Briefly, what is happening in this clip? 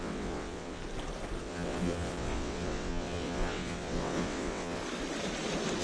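Sea waves washing on the shore, a steady rushing noise.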